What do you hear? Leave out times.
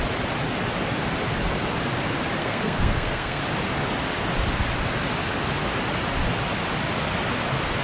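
A waterfall pouring over rock close by: a steady, loud rush of white water.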